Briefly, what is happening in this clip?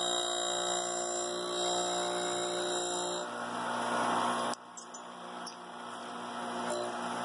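Three-phase surface grinder running on a frequency converter: a steady machine whine of several tones.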